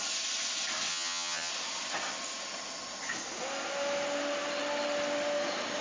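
Merseyrail Class 508 electric multiple unit starting away: a sudden loud hiss of air from its brakes releasing, fading over about three seconds, then a motor whine that rises in pitch and holds steady as the train begins to move.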